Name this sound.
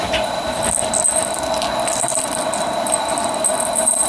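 kitten playing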